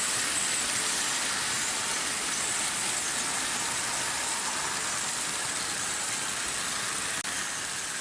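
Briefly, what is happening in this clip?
Märklin H0 model trains running on metal M-track.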